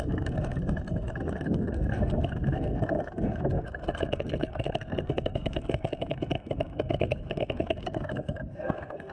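Wind buffeting a body-worn camera's microphone as the wearer runs, with a rapid, even rattle of about ten clicks a second over it.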